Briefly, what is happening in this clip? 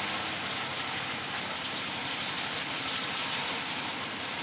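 Engine-driven areca-nut peeling machine running steadily while it husks young oven-dried areca nuts, with a dense, continuous rattle.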